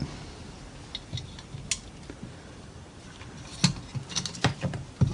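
Scattered small clicks, taps and clinks of metal parts and tools being handled while a replacement motor is fitted into a cassette deck chassis. They come sparsely at first and grow busier about three and a half seconds in.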